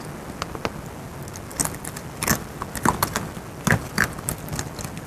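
Baby raccoon chewing bacon: faint, irregular clicks of chewing, coming more often in the second half.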